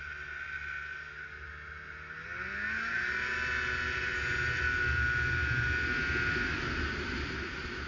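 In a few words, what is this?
snowmobile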